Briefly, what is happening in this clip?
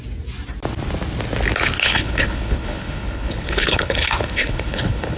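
Chewing of crunchy food close to the microphone: two bursts of crisp crunching.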